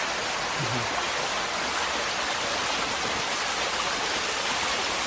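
Small waterfall splashing down a rock face: a steady rushing of falling water.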